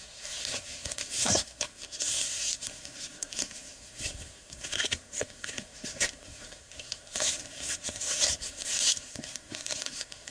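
Palm leaf strips rustling, creaking and clicking as they are handled and worked through the weave, layer by layer. The loudest is a sharp crack about one and a half seconds in.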